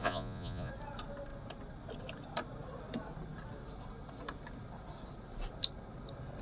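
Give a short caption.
Scattered small clicks and taps as a printed circuit board and its wires are handled and fitted inside an amplifier chassis.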